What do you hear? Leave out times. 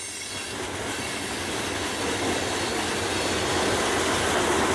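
Freight cars of a mixed freight train rolling past on the rails.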